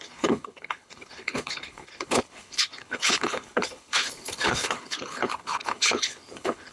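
Small metal parts clicking, scraping and rattling in irregular bursts as a screw is turned out of a molly-bolt setting tool by hand with a screwdriver, freeing the tool from the newly set anchor.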